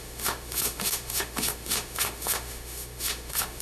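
A tarot deck being shuffled by hand: a quick, irregular run of soft card clicks and slaps.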